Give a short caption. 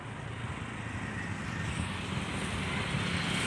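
Roadside traffic noise: vehicle engines running and vehicles passing.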